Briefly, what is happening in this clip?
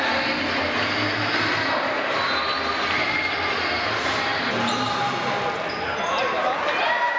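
Crowd chatter in a gymnasium with a basketball bouncing on the hardwood court during play, echoing in the hall.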